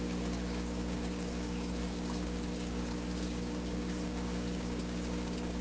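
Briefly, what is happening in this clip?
Aquarium filter running: water steadily splashing and trickling into the tank over a constant low motor hum.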